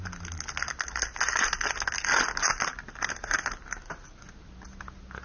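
Foil wrapper of a Yu-Gi-Oh booster pack crinkling and tearing as the pack is opened and the cards are slid out, a dense crackle that dies down about four seconds in.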